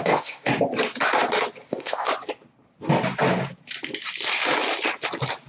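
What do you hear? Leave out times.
Hockey card packaging being torn open by hand, with cards handled and shuffled: irregular bursts of crinkling, ripping and rustling, with a couple of short pauses.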